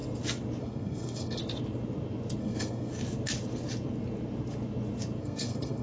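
Tomato being cut into pieces by hand: faint scattered soft clicks and squelches, several a few seconds apart, over a low steady background hum.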